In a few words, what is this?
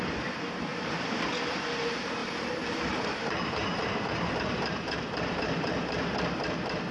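hydraulic breaker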